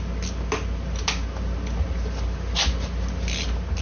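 Tools and metal exhaust parts being handled: a few sharp clicks, then two short scrapes as a carbon-fibre silencer is offered up to a Lambretta's exhaust pipe for a test fit, over a steady low hum.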